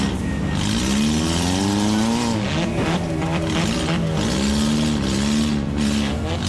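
Compact demolition-derby car's engine, heard from inside the gutted cabin, revved up and down over and over in short throttle bursts.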